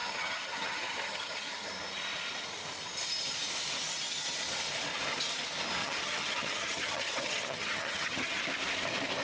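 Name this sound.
train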